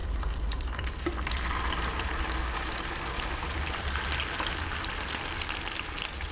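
Milkfish pieces sizzling and crackling in hot oil in a frying pan, the sizzle growing louder a second or two in as more pieces go into the pan.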